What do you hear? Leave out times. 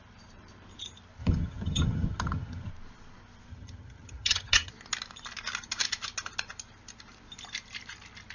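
A glass liquor bottle and a metal hip flask being handled.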